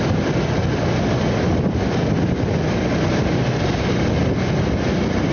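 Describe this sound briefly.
Motorcycle riding at speed: the engine runs steadily under a constant rush of wind on the microphone.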